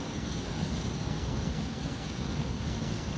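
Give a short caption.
Rake of open freight wagons in an engineering train rolling past: a steady, unbroken rumble and rattle of steel wheels on the rails.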